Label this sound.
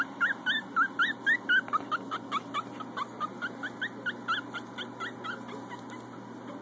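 puppy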